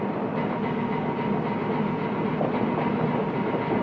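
Steady low rumble of electric streetcars in a streetcar barn.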